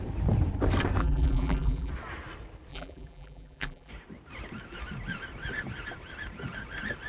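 A cast with a baitcasting reel: a swish, then the line running off the spool with a whizz that falls in pitch as the spool slows. From about three and a half seconds in, a flock of birds calls together in a dense, continuous chorus of short repeated notes.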